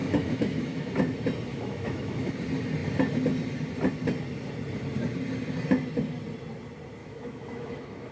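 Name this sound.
train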